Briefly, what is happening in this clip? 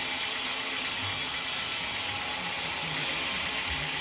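Home-built band sawmill running steadily, its band blade cutting lengthwise through a teak log over the steady drone of the machine's engine.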